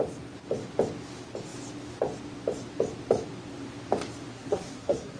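Dry-erase marker drawing on a whiteboard: about a dozen short, irregular strokes, squeaks and taps of the felt tip against the board.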